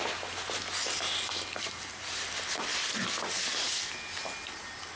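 Rustling and scraping of a puppy's fabric cone collar as the dog squirms on carpet, with scattered small clicks and knocks; two longer rustles come about a second in and near four seconds in.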